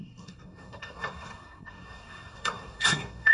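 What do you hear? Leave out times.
Scattered clicks and light knocks of hands working on a Honeywell zone valve and its wiring.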